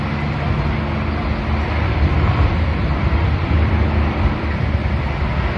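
Steady low rumble of street ambience, with wind buffeting the microphone.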